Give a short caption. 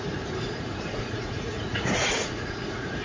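A man reacting to a shot of strong herbal liquor burning on the way down.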